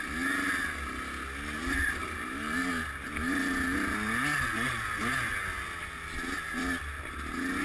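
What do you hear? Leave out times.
Kawasaki KX100 two-stroke dirt bike engine revving up and falling back over and over as it is ridden hard along a rough snowy trail. A few sharp knocks come in from the bike over bumps.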